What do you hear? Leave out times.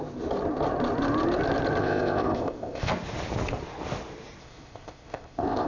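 Electric domestic sewing machine stitching a hem in cotton fabric. It runs in spurts, its motor whine rising and falling as the speed changes.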